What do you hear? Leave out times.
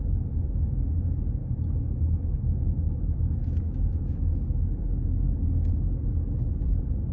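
Steady low rumble of a car's engine and tyres heard from inside the cabin while driving slowly, with a few brief knocks or clicks.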